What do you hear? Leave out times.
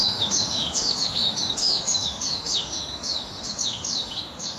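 Young poultry chicks peeping.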